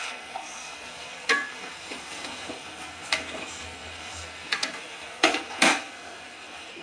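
Metal spoon stirring sliced brinjal and onion in a metal cooking pot, with several sharp knocks and scrapes of the spoon against the pot. The loudest two knocks come close together about three-quarters of the way through.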